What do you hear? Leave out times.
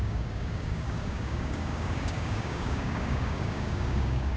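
Steady street ambience: a wash of traffic noise with a low rumble of wind buffeting the microphone.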